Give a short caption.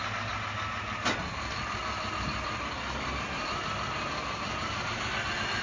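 Diesel engine of a Terex TA400 articulated dump truck idling steadily.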